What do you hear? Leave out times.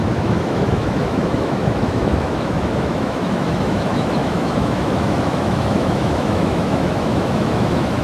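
Ocean surf breaking on a sandy beach: a steady, unbroken wash of wave noise.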